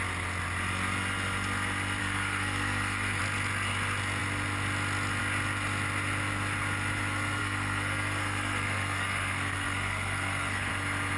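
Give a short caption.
Quad bike (ATV) engine running steadily under way.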